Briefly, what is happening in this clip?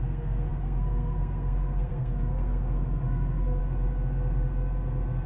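Fendt tractor's diesel engine running under way, heard from inside the cab.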